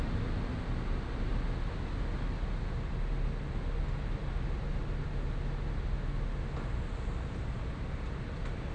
昶玖門市, Gushan Dist., Kaohsiung City - Late night street
Late night street, Traffic sound